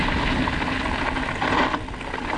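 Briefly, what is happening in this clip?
Wind buffeting the microphone, with the rumble of a mountain bike rolling over rough ground.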